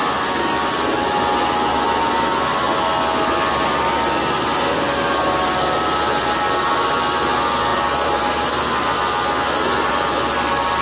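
High-pressure water jet spraying onto a wet rug and tiled floor, a steady hiss, over a steady hum.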